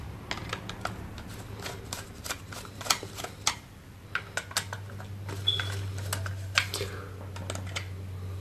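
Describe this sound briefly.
Screwdriver undoing the terminal screws of a double plug socket and the ring-circuit wires being pulled out of the terminals.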